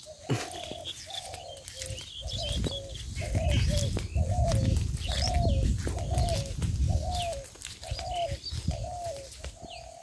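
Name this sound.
bird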